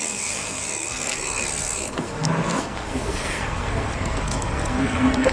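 Steady rushing of wind on the microphone and road noise from a bicycle riding along a street. It starts a moment in, carries a thin high whine that stops about two seconds in, and has a few light clicks.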